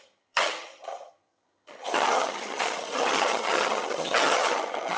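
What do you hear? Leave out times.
Large plastic toy dump truck being pushed and tipped about on a hard floor: its plastic wheels rolling and rattling and the body clattering, in several bursts with abrupt silent gaps between them.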